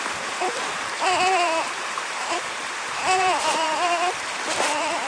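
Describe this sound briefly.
A baby crying in short, wavering wails with pauses between them, over a faint steady hiss.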